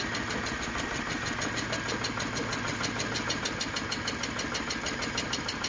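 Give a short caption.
A land-levelling machine's single-cylinder engine running steadily with an even, rapid firing beat, kept at raised throttle so its charging dynamo lights a homemade headlight.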